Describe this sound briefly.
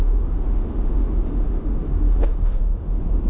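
Car driving at steady speed on a paved road, heard from inside the cabin: an even low rumble of tyres and engine, with a few sharp clicks from inside the cabin.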